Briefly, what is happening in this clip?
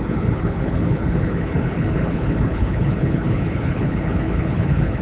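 Ford Everest 2004 automatic SUV with its turbocharged intercooled engine cruising at about 80 km/h, heard from inside the cabin: a steady low engine drone with tyre and road rumble.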